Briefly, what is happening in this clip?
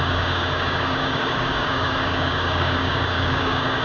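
Steady rushing air inside a paint spray booth: the booth's ventilation fans running and a compressed-air spray gun hissing as panels are sprayed, with an uneven low hum underneath.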